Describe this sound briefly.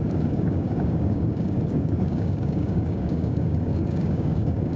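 Airbus A321 takeoff heard from inside the cabin over the wing: loud, steady engine noise at takeoff power with runway rumble during the takeoff roll.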